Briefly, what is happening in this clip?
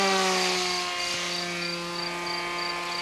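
RC model F-16 jet driven by a Speed 600 electric motor, flying overhead.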